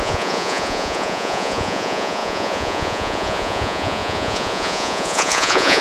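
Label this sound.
paddle strokes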